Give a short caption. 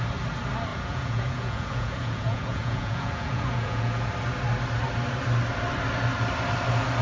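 Passenger ferry under way: a steady low engine drone with a constant hum and several steady tones over it, and water rushing past the hull.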